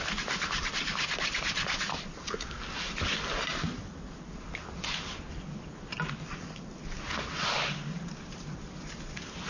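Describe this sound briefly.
Friction fire-lighting: a hand drill made from a grass tree flower stalk, spun back and forth between the palms, rubbing against a wooden hearth board in a fast, even rhythm of strokes.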